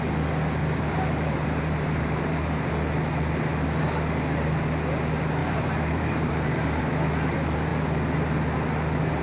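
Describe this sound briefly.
Diesel locomotive's engine running at low power as it rolls slowly along the platform track, giving a steady low drone under a constant wash of noise.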